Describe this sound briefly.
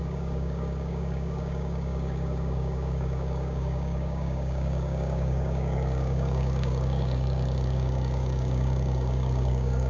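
2016 Ford Taurus SHO's twin-turbo 3.5-litre EcoBoost V6, breathing through a Corsa exhaust and catted downpipes, cold-starting. After a short sharp sound.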